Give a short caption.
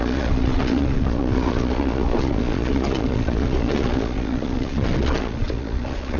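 Wind buffeting the microphone of a camera mounted on a mountain bike rider, over a low rumble of knobbly tyres on a dirt trail. A few sharp knocks come from the bike over the bumps.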